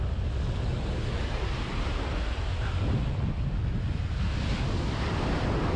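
Shore-break waves breaking and washing up a sandy beach, with wind buffeting the microphone into a steady low rumble. The wash of a breaking wave swells louder about four and a half seconds in.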